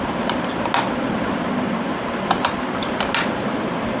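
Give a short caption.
Plastic clicks and taps of AA batteries being pushed into a Godox X1T wireless flash trigger's battery compartment and the compartment lid being handled: scattered sharp clicks.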